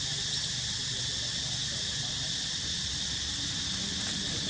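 Steady chorus of insects, such as crickets or cicadas, keeping up an unbroken high-pitched buzz, with one faint click just under half a second in.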